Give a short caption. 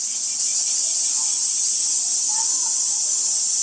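A dense summer chorus of cicadas droning without a break, a loud high hiss, with faint human voices underneath.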